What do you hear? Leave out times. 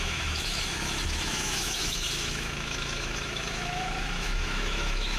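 Go-kart engine heard onboard while driving laps, its pitch rising and falling over and over as the kart accelerates and slows.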